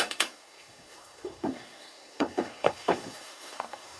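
A quick run of sharp clicks and knocks at the start. One more knock comes about one and a half seconds in, then a cluster of knocks between two and a half and three and a half seconds in.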